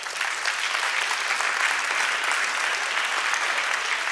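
Audience applauding, the clapping starting suddenly and holding steady.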